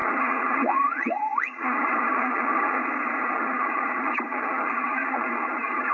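Icom IC-756PROII HF transceiver's receiver hiss in upper sideband as the VFO is swept across the 80-metre band. Whistling tones slide up and down in pitch as the tuning passes over stations: two steep rising sweeps come a little after half a second in, and fainter falling ones about four and a half to five and a half seconds in. There is a single click near the middle.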